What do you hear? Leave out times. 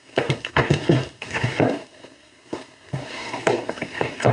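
Plastic electrical receptacles and their stiff wiring knocking and scraping against a metal rack PDU enclosure as they are pushed into place: a run of irregular thunks and clicks.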